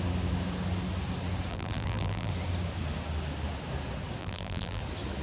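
Outdoor background noise: a steady hiss with a low hum that fades out about halfway through, and a few faint short high chirps of small birds near the end.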